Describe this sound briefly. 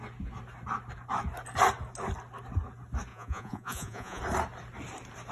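Dogs panting hard in quick, uneven bursts while an Alaskan Malamute and a Newfoundland puppy wrestle, with occasional knocks and scuffles.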